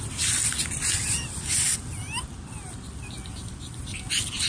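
Pug puppies giving faint, short, high squeaks and whimpers as they play, with a few bursts of rustling noise, the loudest near the start and again near the end.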